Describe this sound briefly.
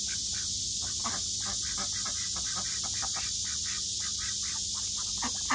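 Ducks pecking at grain scattered on bare ground: rapid, irregular clicks and scratches of their bills, over a steady high drone of insects.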